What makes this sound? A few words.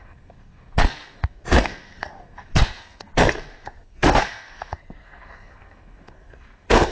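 rifle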